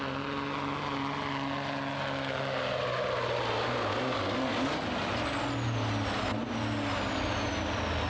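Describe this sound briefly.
Diesel semi truck engine under full load, pulling a weight-transfer sled. The engine note holds steady.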